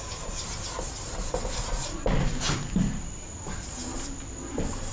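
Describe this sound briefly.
Marker pen squeaking and scratching on a whiteboard in short, uneven strokes as a sentence is handwritten.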